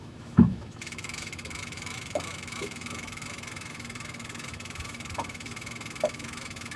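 Fishing reel's ratchet clicker buzzing as line runs off the spool while a baited line is lowered to the seabed: a fast, even stream of clicks that starts about half a second in, stops abruptly near the end and starts again. Just before it come a sharp click and a louder dull thump.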